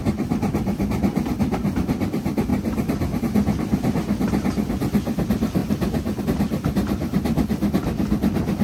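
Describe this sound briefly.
LMS Stanier Black 5 two-cylinder 4-6-0 steam locomotive working a heavy passenger train up a gradient, its rapid exhaust beats merged with the steady running noise of the train on the rails. The sound is loud and even throughout, with no break or change.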